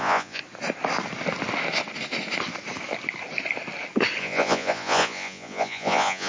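A clear plastic zip-top bag of dog treats crinkling as it is handled, with irregular crackles and clicks; one sharp click stands out about four and a half seconds in.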